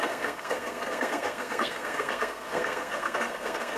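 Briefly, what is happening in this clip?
Bosch Logixx WAS32461GB washing machine drum turning during a rinse, tumbling the laundry through the rinse water in a dense run of small knocks.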